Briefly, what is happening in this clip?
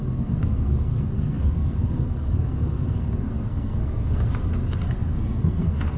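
Steady low rumble of an indoor airsoft arena, with scattered faint clicks and taps.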